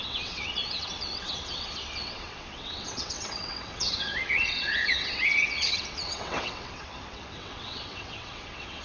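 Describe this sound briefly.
Several wild songbirds singing in overlapping phrases of quick chirps and trills, over a steady outdoor background hiss.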